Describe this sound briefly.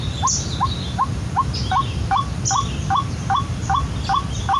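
White-breasted waterhen (ruak-ruak) calling.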